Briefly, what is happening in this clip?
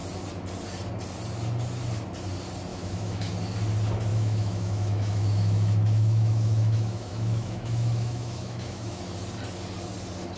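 Aerosol can of Dupli-Color vinyl and fabric coating spraying in steady hissing passes, with brief pauses between strokes.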